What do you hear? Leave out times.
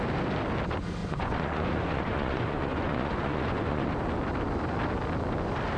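Heavy wind rush on the microphone from riding a Yamaha XSR125, with its single-cylinder four-stroke engine running beneath it. Several times the wind noise eases briefly and the engine's tone comes through more clearly.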